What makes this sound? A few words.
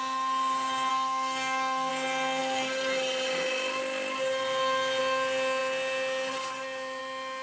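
CNC router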